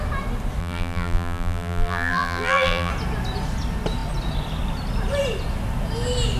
Moorwiese, Berlin Buch, Deutschland - young forest, adventure playground
The change between clearing areas and young wood stands, between light and shade, characterises the image of the nature experience area Moorwiese (slightly more than 5,000 m²). This pilot area was created in close cooperation with the Pankow Youth Welfare Office and the Spielkultur Berlin-Buch association. It is located in the immediate vicinity of the Buch S-Bahn station, adjacent to an adventure playground and offers families and children variety in the direct vicinity of the large housing estates. Together with the adjacent open landscape and in the vicinity of the adventure playground, this nature experience area has a special attraction for children. The Moorwiese nature experience area was opened in September 2016.
(Sony PCM D50, DPA4060)